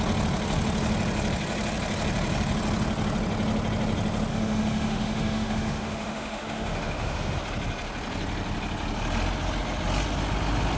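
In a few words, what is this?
tractor engine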